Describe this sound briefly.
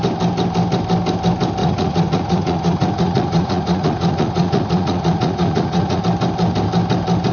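CNY portable computerized embroidery machine stitching steadily and rapidly on a test design, running with its covers off after a repair for untidy stitching.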